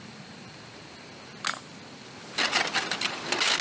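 Small metal camp stove being handled and lit: a single sharp click, then from about halfway in a quick run of scratchy clicks as an Esbit solid-fuel tablet inside a metal windscreen is lit and catches.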